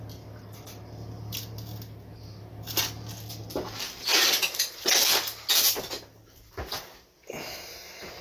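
A steady low hum, then loud rustling and knocking about four to six seconds in as a wooden door is passed up close, followed by a few scattered light knocks.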